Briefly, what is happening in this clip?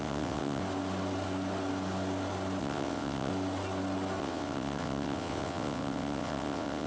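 Twin-engine turboprop seaplane (de Havilland Canada DHC-6 Twin Otter) in flight, heard in or near the cabin: a loud, steady low engine and propeller drone.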